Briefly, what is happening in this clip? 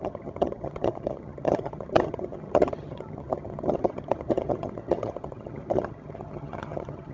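Wheels rolling over paving slabs: a steady low rumble with frequent irregular knocks and rattles as they cross the joints.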